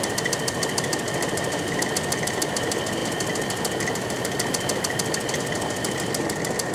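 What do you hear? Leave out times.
South Bend 10-inch Heavy metal lathe running under power while a boring bar cuts an internal taper, fed by hand on the compound rest.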